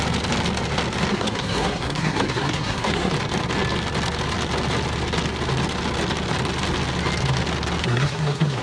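Steady rain falling on a car's roof and windows, heard from inside the car, over a low steady hum from the car.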